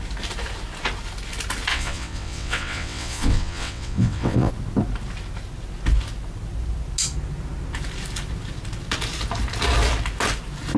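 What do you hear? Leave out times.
Packaging being handled and crinkled as a cookware set is unboxed: plastic wrapping rustling and a cardboard box being turned over, with a few light knocks of things set down on the table.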